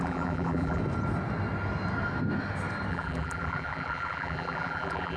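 Pilatus PC-24 twin-turbofan business jet taxiing, its engines giving a steady whine over a low hum, with a few short low thumps in the first three seconds.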